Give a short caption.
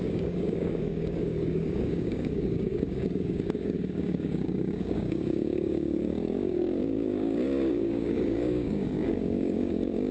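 Yamaha YZ250F four-stroke motocross bike's engine revving up and down as it is ridden over a dirt track, heard onboard.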